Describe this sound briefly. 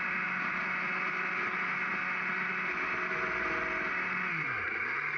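Stihl MSA 200 C battery-powered chainsaw running with a steady, even whine as its chain carves small cuts into a little log.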